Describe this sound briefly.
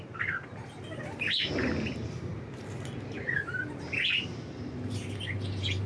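Pet budgerigars chirping.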